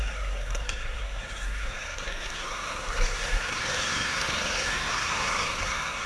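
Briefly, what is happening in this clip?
Go-kart running along a dirt road, heard from a camera mounted on the kart, with a heavy low rumble.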